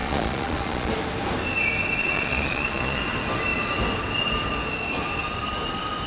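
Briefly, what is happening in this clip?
Hanshin Railway electric train running slowly through the station over a steady rumble of wheels on rail.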